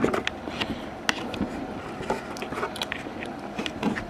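Irregular small clicks, scratches and crackles of metal test probes being pressed and scraped against the solder tags of a radio's multi-section electrolytic capacitor can to make contact.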